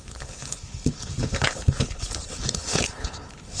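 Tarot cards being handled: drawn off the deck and turned over, card stock rustling and sliding with scattered light clicks and taps.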